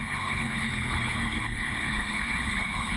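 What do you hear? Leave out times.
Oval-track stock car engine heard from inside the cockpit, its pitch repeatedly rising and falling as it accelerates down the straights and lifts for the corners, over a steady rushing noise.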